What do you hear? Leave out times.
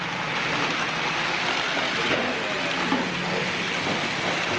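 Model train of an SBB Re 6/6 electric locomotive and passenger coaches running past on the layout's track: a steady rushing noise of the wheels rolling on the rails.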